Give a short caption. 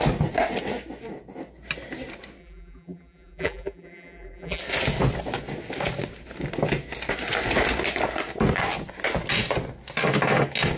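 Irregular close handling noise: rustling, clicks and knocks as things are moved about near the phone's microphone.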